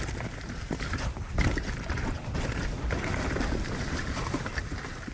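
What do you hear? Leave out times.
Mountain bike rolling fast along a leaf-covered dirt trail: tyres running over dry leaves, roots and rocks, with a steady low rumble and many sharp rattles and knocks from the bike on the bumps.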